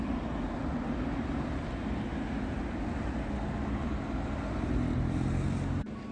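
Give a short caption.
City road traffic.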